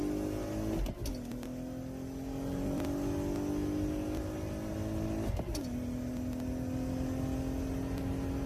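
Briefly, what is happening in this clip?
Acura TL SH-AWD's 3.7-litre V6 pulling hard through the gears.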